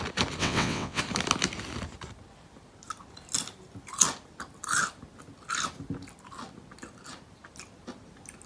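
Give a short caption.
Crisp chips being bitten and chewed.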